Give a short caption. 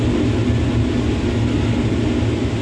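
Case IH 2388 combine running steadily under load while harvesting corn, heard inside the cab as a continuous engine and threshing drone.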